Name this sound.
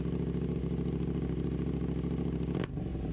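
motorcycle engine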